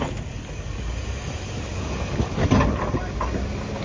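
Jeep Wrangler crawling slowly over rocks: a low engine rumble with wind on the microphone, and one sharp knock nearly three seconds in as the rig works over the stones.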